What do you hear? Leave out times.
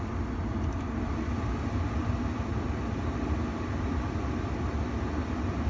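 Ford Maverick's HVAC blower running on full heat, a steady rush of air from the front dash vents with a low hum beneath it.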